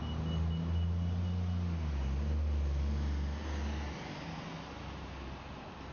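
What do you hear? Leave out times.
Street traffic: a motor vehicle passes close by.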